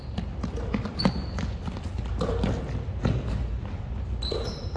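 Basketball bouncing on a hardwood gym floor during play, with sneakers squeaking briefly a few times.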